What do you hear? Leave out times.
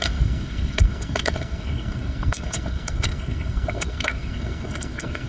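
Steel bolts and hand tools clinking against the aluminium crankcase cover of a Briggs & Stratton single-cylinder engine as the cover bolts are put back in.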